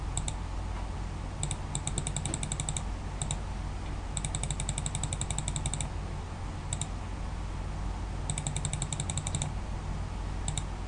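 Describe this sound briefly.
Computer mouse button clicking.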